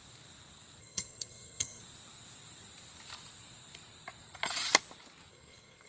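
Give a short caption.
Split-bamboo stakes being handled and pushed into the soil: a few sharp clicks and taps, some with a short high ring.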